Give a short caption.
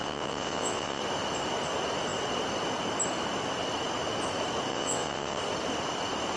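Rainforest ambience: a steady, high-pitched insect drone over a soft hiss.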